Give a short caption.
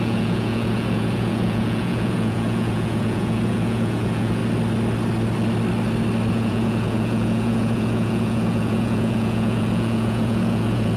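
Steady engine and propeller drone of a propeller aircraft in flight, heard inside its cabin, with a strong low hum.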